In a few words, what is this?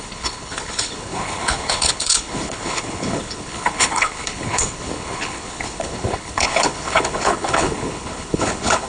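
fuel filter bracket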